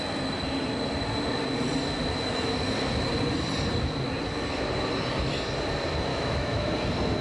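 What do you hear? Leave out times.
11th-generation ISAP (Athens Metro Line 1) electric train pulling away from a station and gathering speed.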